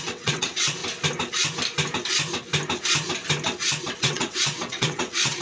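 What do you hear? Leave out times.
Old horizontal single-cylinder diesel engine with a large flywheel, of the Ruston & Hornsby type, running steadily with a rapid, even clatter.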